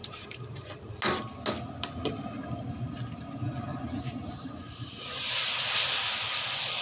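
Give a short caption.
Ground pork frying in a metal wok, stirred and scraped with a wooden spatula that knocks against the pan again and again.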